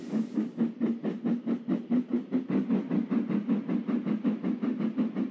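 Steam locomotive hauling a train of coaches away: a quick, even rhythmic beat over a steady low rumble.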